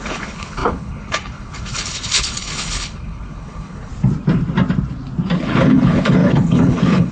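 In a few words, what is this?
smoker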